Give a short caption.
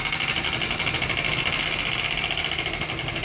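Pavement breaker hammering road surface in rapid, continuous strokes.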